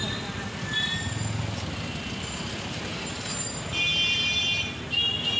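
Street traffic noise: a steady hiss with a low rumble. Two short, steady high tones sound about four and five seconds in.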